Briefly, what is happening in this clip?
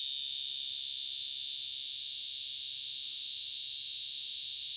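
Walker's annual cicada (Megatibicen pronotalis) male singing.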